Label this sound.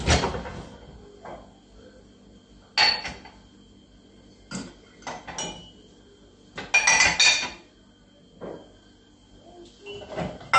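dishes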